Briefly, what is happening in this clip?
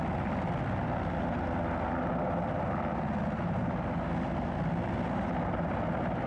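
Sikorsky S-92A helicopter running on the ground.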